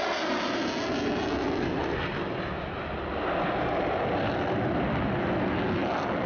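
Jet noise from a Turkish F-16 fighter's General Electric F110 turbofan as the jet flies past in a hard turn, a steady heavy rushing rumble that dips slightly about two and a half seconds in and then swells again.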